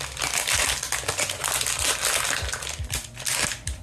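Foil wrapper of a hockey card pack crinkling and rustling in irregular crackles as it is opened by hand.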